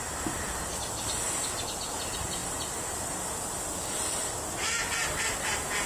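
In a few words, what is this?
bird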